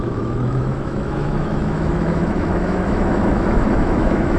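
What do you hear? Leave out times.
Lyric Graffiti electric bike's motor whining while riding, its pitch rising and falling as the bike speeds up and slows down, over wind rumble on the microphone.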